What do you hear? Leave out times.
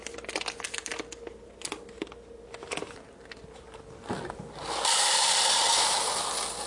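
Resealable coffee bag crinkling and rustling as it is handled, with scattered light crackles.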